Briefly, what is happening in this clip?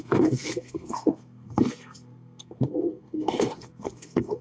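A cardboard trading-card hobby box being cut open with a knife and unboxed by hand: irregular scraping, rubbing and sliding of cardboard.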